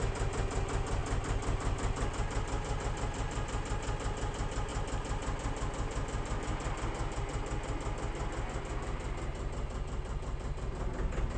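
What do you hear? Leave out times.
Kramer KL300 wheel loader's engine running near the camera at low revs, a rapid, even exhaust beat that swells slightly now and then as the loader manoeuvres.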